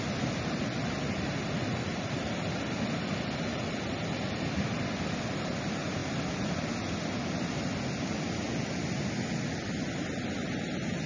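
Steady, even rushing noise of a mudflow torrent pouring through the gorge.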